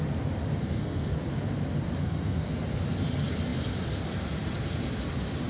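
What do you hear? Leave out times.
Automatic tunnel car wash machinery running, heard from inside the car's cabin as a steady rumbling wash of noise that slowly eases off.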